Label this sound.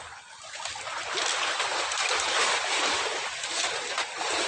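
water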